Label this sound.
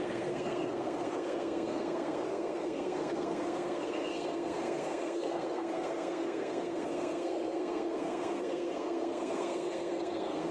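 train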